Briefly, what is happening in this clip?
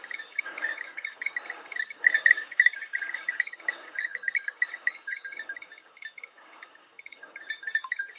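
Small bells on Segugio hunting hounds' collars jingling quickly and continuously as the dogs move about working the hare's scent, thinning out briefly a few times.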